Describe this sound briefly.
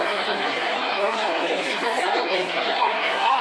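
Crowd of guests talking at once in a large hall: dense, overlapping chatter at a steady level.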